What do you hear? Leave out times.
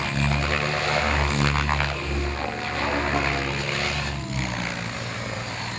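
Radio-controlled helicopter flying aerobatics, its rotor blades sounding loud and surging and easing as the pitch changes.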